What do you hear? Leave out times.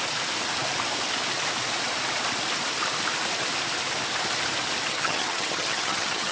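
Flowing water rushing steadily, an even hiss that never breaks or changes.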